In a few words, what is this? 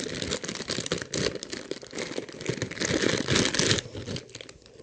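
plastic bag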